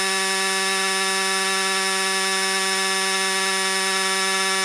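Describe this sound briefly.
Vaclife VL738 portable tire inflator running steadily as it pumps up a car tire, a constant even buzzing drone.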